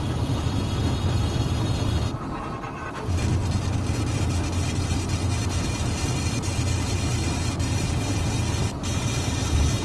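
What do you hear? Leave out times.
DoAll vertical bandsaw with a freshly fitted blade running and cutting slowly through thick steel plate: a steady hiss over a low motor hum.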